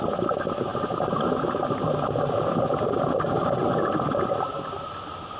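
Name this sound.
scuba bubbles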